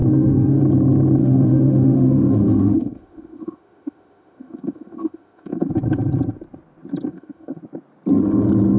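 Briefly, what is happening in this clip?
Benchtop drill press motor running with a steady pitched hum while drilling holes in a copper busbar bar. It is switched off and on several times.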